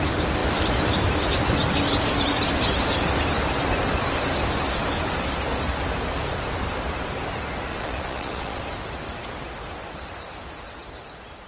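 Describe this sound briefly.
Outdoor ambience: a steady, faint wash of noise with a low rumble.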